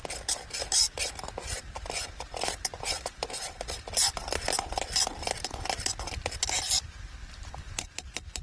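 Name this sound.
spoon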